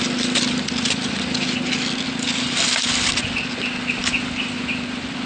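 Hands pulling arrowroot rhizomes out of dry, crumbly soil: scattered crackles and snaps of roots and clods breaking, one sharper snap about three seconds in, over a steady low hum.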